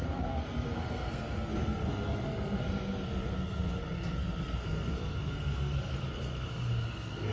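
Tokyo Metro 10000 series subway train heard inside the car, slowing for its stop: the traction motor whine falls steadily in pitch over the rumble of wheels on rail. Near the end a fresh higher whine starts and also falls.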